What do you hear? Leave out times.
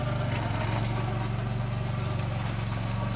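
Swaraj Code compact tractor's diesel engine running steadily under load, driving a rear rotavator through dry soil.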